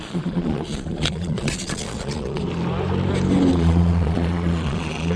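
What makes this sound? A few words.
jet ski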